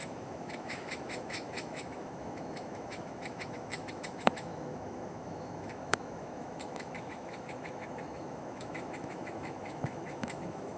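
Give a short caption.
Gray squirrel gnawing on food held in its paws: bouts of rapid, fine scraping ticks, over a steady low background hum.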